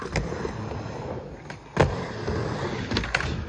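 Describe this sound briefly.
Skateboard wheels rolling over concrete with a steady rumble, broken by several sharp clacks of the board hitting the surface.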